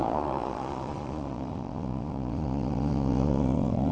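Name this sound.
motorcycle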